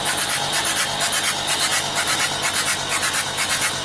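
Perkins 4.248 four-cylinder diesel turned over on its starter at cranking speed, giving an even, quick, raspy beat. The engine is being cranked to build oil pressure, about 3 bar at cranking speed.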